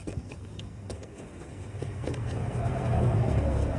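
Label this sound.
screwdriver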